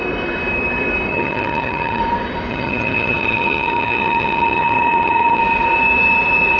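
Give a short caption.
Canadian Pacific freight train rolling past with loud wheel flange squeal: several steady high-pitched squeals that hold, fade and shift pitch over the rumble of the cars.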